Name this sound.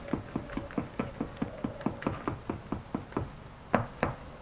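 spatula stirring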